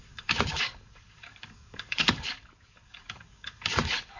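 Polaris Sportsman 90's 90cc two-stroke engine being cranked in three short bursts, about a second and a half apart, without catching: it will not start after its carburetor was cleaned and refitted.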